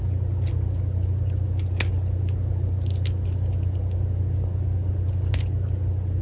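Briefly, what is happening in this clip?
Fingers pinching and snapping dead leaves and small stems off fresh shepherd's purse plants.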